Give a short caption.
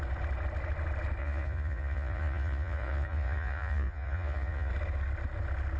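Harley-Davidson Fat Bob's V-twin engine running steadily as the bike rides at low speed, heard from on the motorcycle.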